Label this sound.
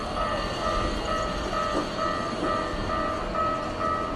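crossing bell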